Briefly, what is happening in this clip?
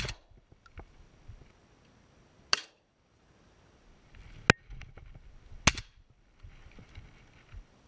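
Shotgun shots, about seven at uneven intervals.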